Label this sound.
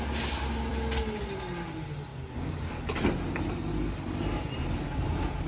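garbage truck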